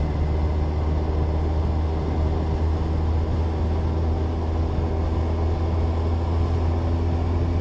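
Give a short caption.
Kawasaki ZZR1400's inline-four engine running under way, with steady wind rush.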